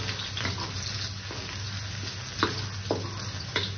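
Shallots, garlic and ginger sizzling in a little hot oil in a wok as they are stirred, with a few sharp taps and scrapes against the wok in the second half. The aromatics are being sautéed until soft and fragrant.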